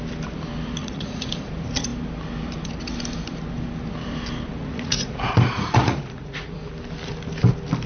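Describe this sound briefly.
Snap-ring pliers and a pick clicking and scraping against a tight snap ring on a transfer case main shaft, with small metal clicks throughout.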